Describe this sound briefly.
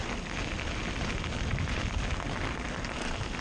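Mountain bike tyres rolling fast over a loose gravel track, a steady crackling crunch of small stones with a low rumble underneath.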